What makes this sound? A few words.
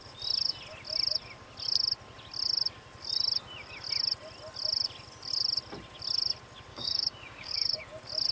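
insect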